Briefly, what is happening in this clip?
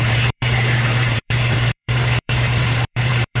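Steady hiss of a lampworking bench torch flame over a low hum.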